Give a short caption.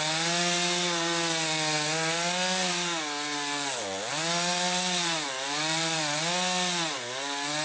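Husqvarna two-stroke chainsaw cutting through a large log, its engine pitch dipping and recovering again and again as the chain bogs under load.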